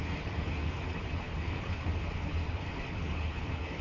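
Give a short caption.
VIRM double-deck electric train running along the line, heard from inside the driver's cab: a steady low rumble of wheels on rail and running gear, with a few faint clicks.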